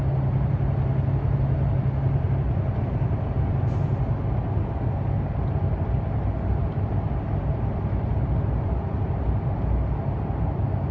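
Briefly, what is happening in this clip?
Big truck's diesel engine and road noise heard from inside the cab while driving at steady speed.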